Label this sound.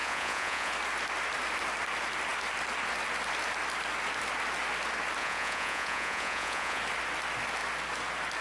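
applause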